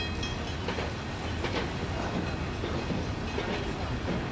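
Freight train of covered hopper wagons rolling past, a steady rumble with the wheels clacking over the rail joints. Short high ringing notes sound a few times in the first second.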